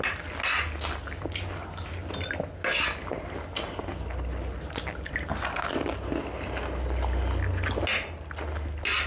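Eating at the table: a metal spoon clinking on a plate and the crunch of bites into crisp pani puri shells, with chewing, about five sharp clinks and crunches a couple of seconds apart over a low steady hum.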